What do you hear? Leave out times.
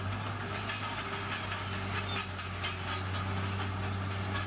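Heavy diesel earthmoving machinery, a bulldozer or rock dump truck, working under load.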